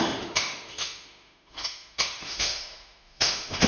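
Sampled heavyweight shakers made from bags of hard objects being shaken, giving a rhythm of about eight clattering, clinking shakes. They often come in pairs about half a second apart, and each dies away quickly.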